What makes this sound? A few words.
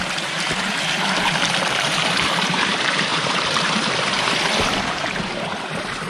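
stream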